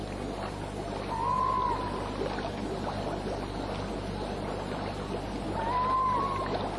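Steady outdoor ambience, a low hiss over the steaming hot-spring pool, with a short whistle-like call that rises and falls, heard twice about four and a half seconds apart.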